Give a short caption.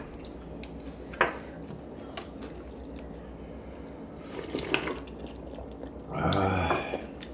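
A meal being eaten: chewing, with frequent short clicks of utensils against bowls and plates.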